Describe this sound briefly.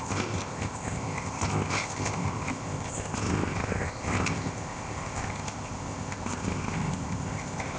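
Steady low outdoor rumble with a faint steady hum, broken by scattered sharp clicks and a few faint short high chirps.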